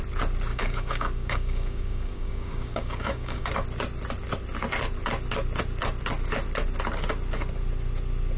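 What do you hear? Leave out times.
Tarot deck being shuffled by hand.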